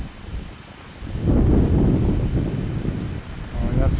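Wind buffeting the microphone: a low, rumbling noise that swells about one and a half seconds in and eases off again.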